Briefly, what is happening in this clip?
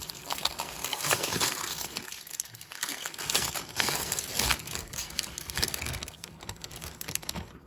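Parchment paper crinkling and rustling as it is handled and smoothed out and dough is pressed onto it by hand.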